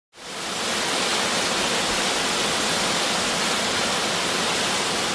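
Steady rush of river water, starting after a brief silence.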